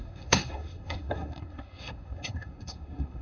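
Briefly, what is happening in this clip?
Scattered small clicks and knocks of parts and tools being handled during a repair.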